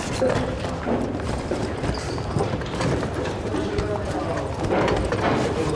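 Classroom bustle as a class breaks up: footsteps and chairs and desks knocking on a hard floor, with indistinct chatter from many students.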